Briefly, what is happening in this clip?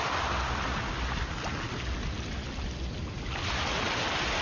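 Small waves washing in against an ice-crusted rocky shore.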